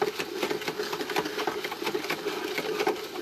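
Rice Krispies cereal tumbling and rattling inside the hand-cranked plastic mixing cylinder of a 2002 Easy-Bake Rice Krispies treats maker, mixing it with the marshmallow mix. It makes a run of irregular light clicks, several a second, over a steady low drone of the turning cylinder.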